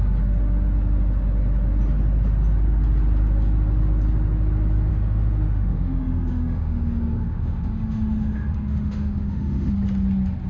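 Double-decker bus running along the road, heard from the upper deck: a steady low engine rumble with a whine that climbs a little, steps down in pitch about halfway through, then slowly sinks as the bus eases off, dipping in level near the end.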